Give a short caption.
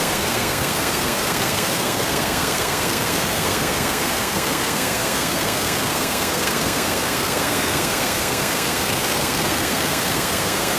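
Steady, even hiss like static, filling the whole range with no rise or fall and covering any sound from the field.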